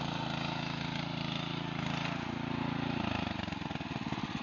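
Small engine of a walk-behind power tiller running steadily. About three seconds in it slows to a lower, pulsing beat, like an engine dropping back toward idle.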